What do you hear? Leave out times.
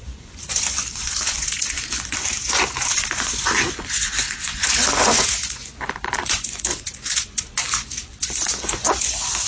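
Clear plastic shrink-wrap on a MacBook Pro box crinkling and tearing as it is peeled off by hand.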